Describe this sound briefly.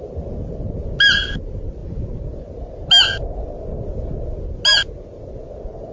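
Siberian musk deer calling.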